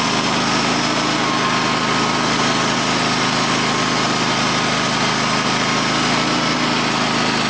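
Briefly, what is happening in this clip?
A Wood-Mizer LT15 band sawmill's Kohler Command Pro 25 engine runs steadily while the blade saws through a log, with a steady whine over the engine hum.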